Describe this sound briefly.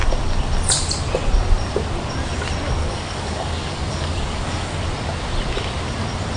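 Outdoor woodland ambience: a low rumble that rises and falls, a faint steady high tone and a few faint chirps.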